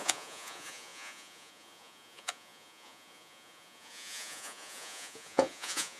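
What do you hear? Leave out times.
Handling noise: a few soft clicks and knocks from a handheld meter being held and moved.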